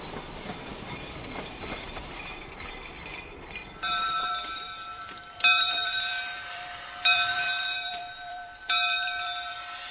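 A two-foot narrow-gauge passenger car rolling past with a low rumble of wheels on the rails. About four seconds in, a steam locomotive's bell starts ringing, one clang about every second and a half, each dying away before the next.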